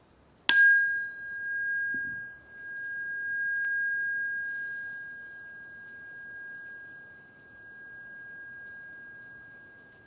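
A metal singing bowl struck once about half a second in, ringing a clear high tone with a fainter overtone above it. The ring swells and fades in slow waves as it decays, still sounding at the end.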